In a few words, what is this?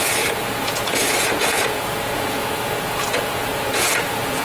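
camera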